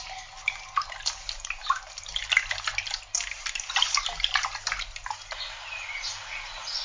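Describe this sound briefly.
Raw chicken drumsticks being rinsed by hand in a stainless steel bowl of water: splashing and dripping.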